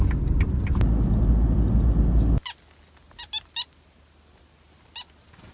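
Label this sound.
car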